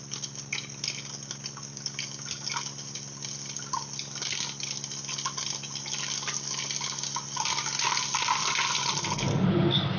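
Crackling, fizzing hiss full of small clicks over a steady low hum. It cuts off about nine seconds in, giving way to duller room noise.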